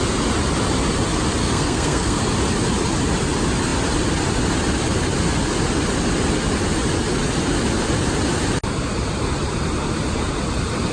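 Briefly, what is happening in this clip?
Rushing white water of a mountain river pouring over rapids and a small falls.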